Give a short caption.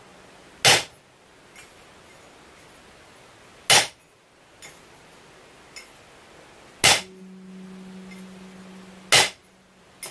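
Hammer striking a hand-held steel punch on metal laid on a bench vise's anvil.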